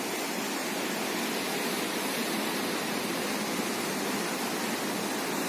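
Flooded river's fast, turbulent current rushing steadily.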